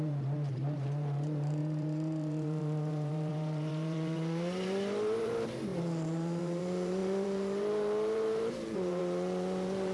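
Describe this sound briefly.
Turbocharged Acura Integra B18A1 four-cylinder heard from the cabin, pulling hard at full throttle. The engine pitch climbs through the gears.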